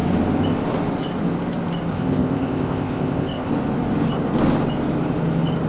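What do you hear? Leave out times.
Inside a Mitsubishi Fuso Aero Midi KK-MK27HM mid-size low-floor bus under way.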